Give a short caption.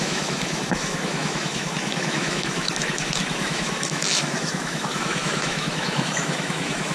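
Steady rushing wind noise on an action-camera microphone, with a few sharp clicks and knocks from handling the fishing rod and unhooking a small bass.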